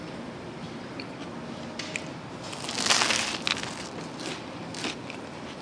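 Crusty baguette sandwich being bitten into and chewed close to the microphone: one loud crunch about two and a half seconds in, with smaller crunches and clicks around it.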